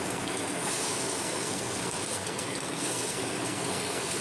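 Rava-coated fish cutlets shallow-frying in hot oil in a flat pan: a steady sizzle.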